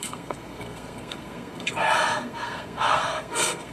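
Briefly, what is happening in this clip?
A person eating with his fingers: faint clicks of chewing and handling food.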